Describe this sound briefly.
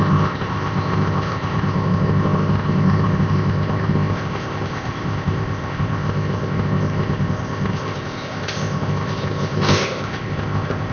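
John Deere 6115M tractor's diesel engine running steadily while it powers the hydraulic timber crane loading logs onto a forestry trailer. A few sharp knocks of logs and grapple come through.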